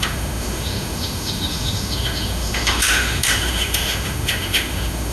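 Light metal clicks from a dipstick being handled and pulled out of its tube on a Kohler K321 single-cylinder engine, two sharper clicks a little after halfway. Before them come faint, high, short falling chirps, repeated several times.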